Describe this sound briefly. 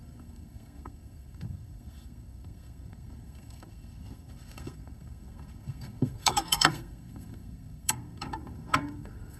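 Light metallic clicks and ticks as a pressure gauge is twisted by hand off a brass propane line fitting.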